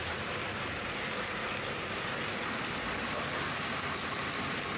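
Model freight train rolling past on the layout track: a steady whir of metal wheels on the rails and the locomotives' motors, with a few faint clicks.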